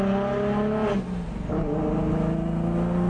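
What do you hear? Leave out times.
Nissan 350Z's boosted V6 engine pulling hard, heard from inside the cabin.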